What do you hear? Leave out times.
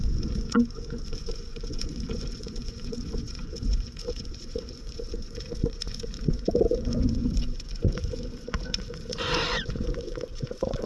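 Underwater sound through an action-camera housing.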